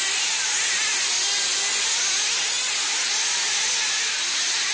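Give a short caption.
Radio-controlled off-road cars racing around an indoor dirt track: a loud, steady whirring hiss of small motors and tyres.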